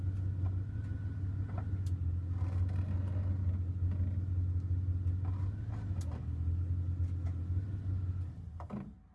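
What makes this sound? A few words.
truck engine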